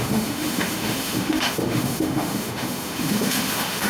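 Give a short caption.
Wooden rolling pin rubbing and knocking on a wooden board as lavash dough is rolled out.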